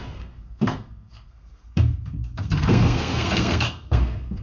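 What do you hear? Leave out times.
Knocks and thumps of an aluminium storage case being handled and set down on the floor, several sharp ones spread through.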